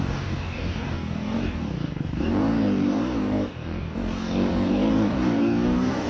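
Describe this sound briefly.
Dirt bike engine revving hard and easing off over and over as it is ridden round a motocross track, its pitch climbing and dropping repeatedly with brief dips in between.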